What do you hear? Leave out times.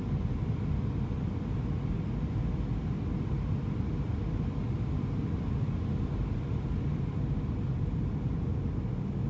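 Steady low cabin rumble inside an Airbus A320 on final approach: engine and airflow noise heard through the fuselage, with a faint steady hum above it.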